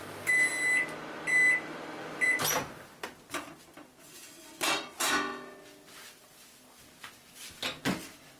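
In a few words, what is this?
microwave oven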